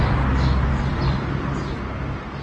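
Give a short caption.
A passing car's engine hum fading away.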